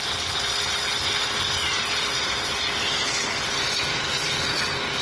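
High-pressure water jet hissing steadily as it blasts into bare soil, with the pressure pump running under it with a mechanical rattle.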